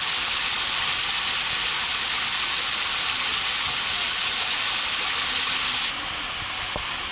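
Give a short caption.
Steady rush of water from a small rocky waterfall splashing into a pool.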